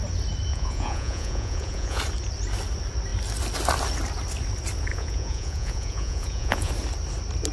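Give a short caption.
Steady high-pitched insect drone in forest undergrowth, with scattered sharp clicks and a few short squeaks as young macaques eat mango.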